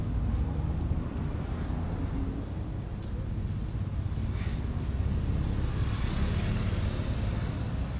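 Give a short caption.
Street traffic on a wet road: cars and motorcycles running past.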